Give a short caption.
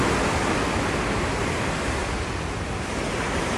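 Steady rush of churning sea water in a moving cruise ship's wake along the hull, mixed with wind.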